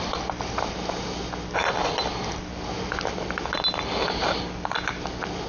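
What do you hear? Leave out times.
Small metal parts of a Central Pneumatic 1/2 in. air impact wrench clicking and clinking as its air motor cylinder and rotor are fitted back into the housing by hand. The clicks are light and irregular, coming in small clusters.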